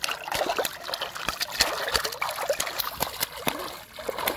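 A big hooked fish thrashing at the water's surface: irregular slaps and splashes with spray pattering back onto the water.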